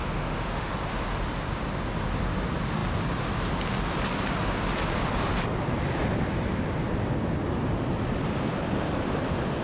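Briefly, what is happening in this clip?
Sea waves breaking and washing up over a shore of rounded pebbles, the surf hiss swelling and easing with each wave and the pebbles rattling as the water runs over them. Wind rumbles on the microphone underneath.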